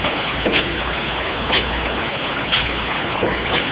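Near-quiet room tone with faint, regular ticks about once a second.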